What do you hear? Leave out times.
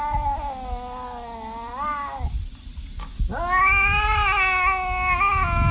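Tabby cat yowling in long drawn-out calls.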